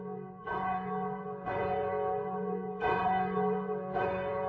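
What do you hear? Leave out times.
A large swinging bronze church bell, cast by Michiels of Tournai in 1957, starts ringing: the first strokes are softer as it swings up.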